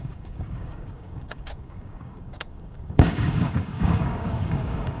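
Aerial firework shell bursting: one loud, sharp boom about three seconds in, followed by a rolling echo that dies away over the next two seconds. A few faint pops come before it.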